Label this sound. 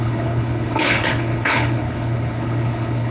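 machine hum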